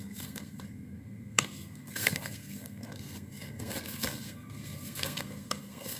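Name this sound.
plastic mailer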